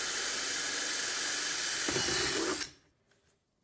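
Ryobi cordless drill running, its bit cutting through the wall of a plastic bucket. The drill stops suddenly about three seconds in, and a single knock follows near the end.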